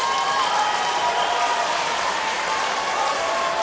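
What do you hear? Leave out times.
Crowd in a large hall cheering and shouting as a cage fight ends, several voices calling out over a steady crowd noise.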